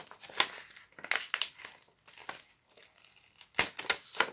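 A paper envelope cut open with scissors and handled: a sharp snip right at the start, then short bursts of paper rustling and crinkling, with a cluster of them near the end as it is pulled open.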